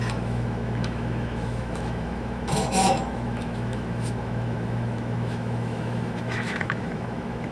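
Steady low electrical hum, with a few light clicks and taps from handling small metal parts and wire.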